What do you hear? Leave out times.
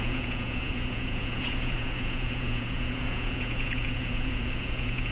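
Steady low hum with an even hiss over it, like ventilation or recorder noise, with no distinct events.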